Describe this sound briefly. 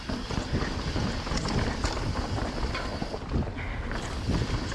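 Downhill mountain bike descending fast on a dirt forest trail: wind buffeting the microphone over the steady rush of knobby tyres on dirt, with scattered clicks and rattles from the bike over the rough ground.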